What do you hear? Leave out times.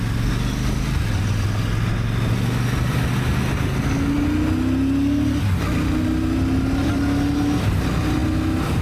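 Royal Enfield Shotgun 650's parallel-twin engine and exhaust under way on a ride. It pulls up through the gears.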